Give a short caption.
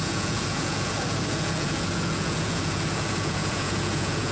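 Engine of a long, narrow covered river passenger boat running steadily under way: a constant low drone over a steady rushing hiss, with no change in pitch or loudness.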